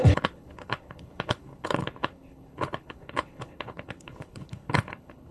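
Irregular sharp clicks and taps of a small screwdriver working at screws in a ceiling panel.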